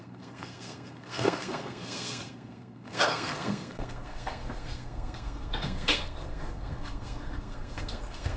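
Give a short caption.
A woman crying, with sharp gasping breaths and sobs coming in bursts.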